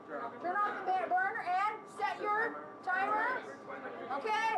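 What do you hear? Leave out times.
Speech: a woman talking to a class, with some chatter from students; no other sound stands out.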